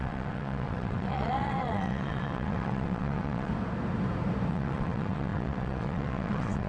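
Steady engine and road noise heard inside the cabin of a moving Honda car, a low, even rumble with no change in pace. A short voice-like sound comes about one and a half seconds in.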